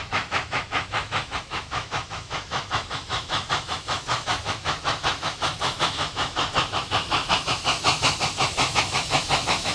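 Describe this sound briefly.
New South Wales 59 class 2-8-2 steam locomotive 5910 working its train: sharp, regular exhaust chuffs over a steam hiss, growing steadily louder as it approaches.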